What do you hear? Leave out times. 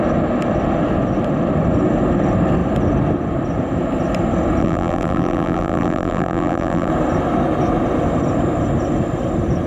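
Jet airliner engines running.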